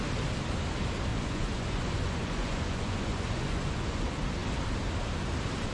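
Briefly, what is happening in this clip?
Mountain river rushing over a cascade and boulder rapids: a steady, even sound of white water with no change in level.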